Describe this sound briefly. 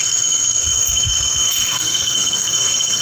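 Night chorus of crickets: steady shrill trilling at two high pitches.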